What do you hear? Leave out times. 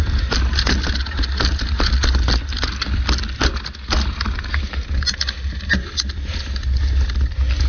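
Mountain bike ridden fast down a dirt forest trail: heavy wind rumble on the microphone, tyre noise on dirt, and frequent sharp knocks and rattles from the bike over roots and rocks.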